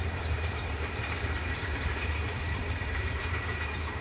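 Bangladesh Railway broad-gauge intercity passenger train running away down the track: a steady low rumble of the coaches' wheels on the rails, with a faint steady high tone above it.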